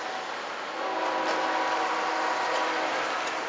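Freight locomotive's multi-chime air horn blowing for a grade crossing: the tail of one blast, then a long steady blast of about two seconds starting just over half a second in.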